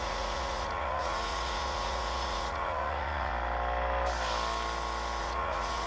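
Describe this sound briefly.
Paint being sprayed with a steady hiss that breaks off briefly several times, over the steady hum of a small motor.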